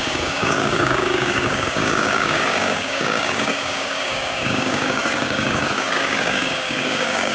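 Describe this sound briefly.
Electric hand mixer running steadily, beating chocolate cake batter as sifted flour is added.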